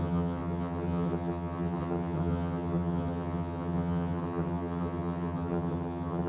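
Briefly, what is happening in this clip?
Steady road and tyre noise with wind rushing past, heard inside the cabin of a Renault Zoe electric car driving at highway speed, with no engine note.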